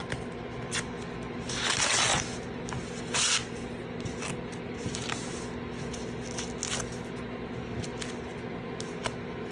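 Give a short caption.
Tearaway embroidery stabilizer being ripped off the back of the stitched fabric.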